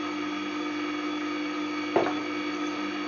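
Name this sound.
sharpening machine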